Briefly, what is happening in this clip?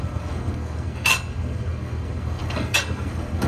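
Dishes clinking against each other and the stainless steel sink as they are washed by hand in soapy water, about half a dozen sharp ringing clinks with some sloshing of water. A steady low hum runs underneath.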